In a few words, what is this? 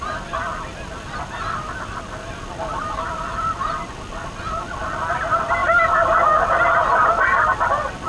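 snow goose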